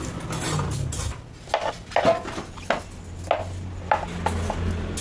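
Knife chopping on a cutting board: a quiet first second and a half, then a run of about seven sharp chops, roughly one every half second.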